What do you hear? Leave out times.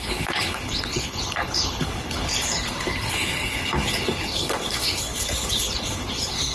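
Scattered faint clicks and knocks of metal parts and the wiring harness being handled as the stator is taken off a Honda Ruckus 50 scooter engine, with birds chirping now and then in the background.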